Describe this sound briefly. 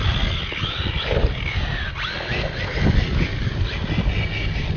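Brushless electric motor of a 4WD RC drift car (Remo Hobby Smax chassis) whining up and down in pitch as the throttle is worked. Heavy wind buffets the microphone.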